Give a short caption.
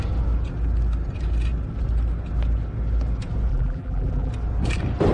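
Pulsing low wind rumble on a body-worn camera on a ship's deck, with a few sharp clicks.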